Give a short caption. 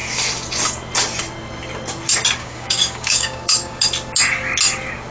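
Spoon clinking and scraping against a small ceramic bowl while eating stew.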